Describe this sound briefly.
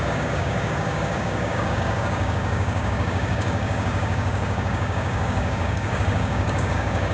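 Isuzu Erga city bus engine running with a steady low hum under road and cabin noise.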